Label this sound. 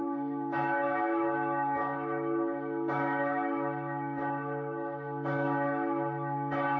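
church bell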